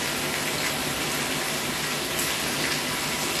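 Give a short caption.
Food sizzling faintly on a Korean barbecue grill: a steady, crackling hiss.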